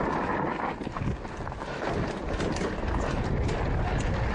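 Mountain bike riding down a rough trail: wind rushing over the microphone with the tyres and bike knocking and rattling over stony ground, the short knocks thicker in the second half.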